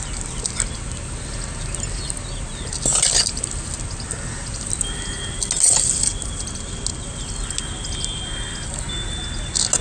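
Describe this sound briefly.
A metal spoon scooping and scraping spiced pickle out of a metal kadhai into a glass bowl.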